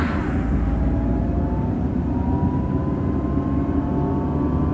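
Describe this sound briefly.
Steady low rumble inside a moving car, with faint thin tones drifting slowly upward.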